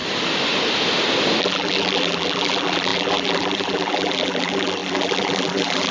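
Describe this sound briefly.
A swollen, muddy river in flood, its fast water rushing steadily and loudly.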